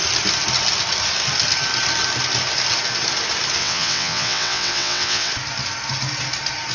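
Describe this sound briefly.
Model train running along the layout track.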